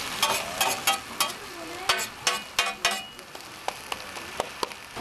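Metal spatula scraping and tapping on a hot oiled griddle in a quick run of sharp strikes, while a vegetable jeon fries and sizzles under it.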